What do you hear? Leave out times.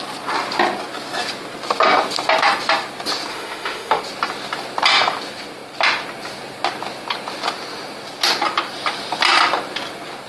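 Hard plastic parts of a Beyblade stadium being handled and fitted together by hand: irregular clicks, taps and knocks, with a few louder knocks spread through.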